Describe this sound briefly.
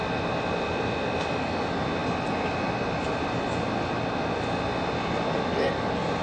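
Steady machine noise: an even hiss with a constant hum and a few faint high whines.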